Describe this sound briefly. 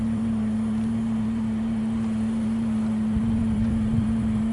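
Lifting machinery of a bascule bridge humming steadily as the deck is raised.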